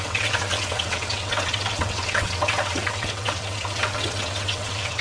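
A whole flour-coated chicken deep-frying in hot oil in a pot: a steady sizzle with many small irregular pops and crackles of spattering oil, just after the chicken went in. A steady low hum runs underneath.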